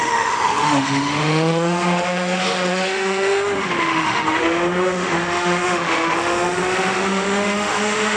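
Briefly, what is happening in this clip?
A car drifting: its engine held at high revs, the pitch dipping and climbing again as the throttle is worked, over the continuous squeal and hiss of the spinning rear tyres.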